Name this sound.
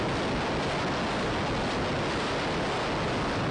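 wind noise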